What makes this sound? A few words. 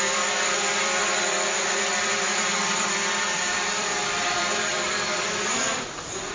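drone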